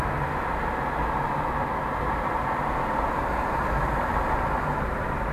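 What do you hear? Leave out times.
A car's engine and tyre and road noise heard from inside the cabin while driving at road speed: a steady low drone with a rushing hiss over it.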